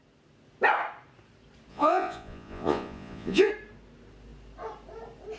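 A small dog barking: about four sharp barks in the first four seconds, then a couple of fainter ones. It is alert barking at a noise outside, which the owner puts down to someone smoking on a nearby balcony.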